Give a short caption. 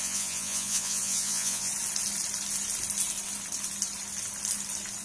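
Hot oil sizzling in an appe pan as balls of sabudana vada mixture are set into its cavities one after another.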